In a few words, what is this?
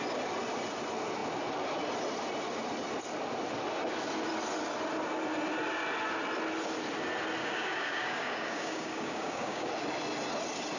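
train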